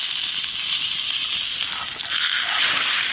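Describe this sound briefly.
Bone-in ribeye steak sizzling in a pan over an open wood fire: a steady hiss with a few sharp pops.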